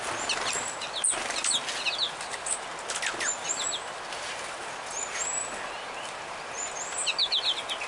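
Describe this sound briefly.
Small songbirds calling.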